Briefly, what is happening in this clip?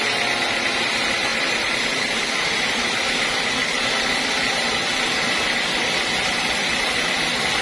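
Sawmill band saw running steadily and ripping a teak log lengthwise, a continuous mechanical noise with a steady high whine.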